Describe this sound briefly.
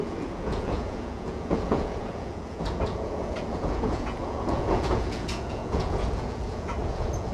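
Interior running noise of a former Tokyu 5000-series electric railcar: a steady low rumble with irregular clicks and knocks of the wheels and car body over the track.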